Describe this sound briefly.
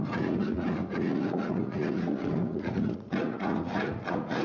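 Hand plane shaving the underside of a piano's wooden pin block in rapid, repeated short strokes, with a few brief pauses. The pin block is warped, and a section is being planed off so the hammer shanks stop hitting it.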